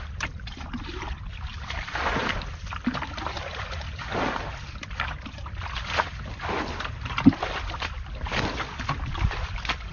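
Muddy water being bailed out of a shallow pit with a plastic bucket: repeated splashes as the bucket scoops and throws water, about one a second.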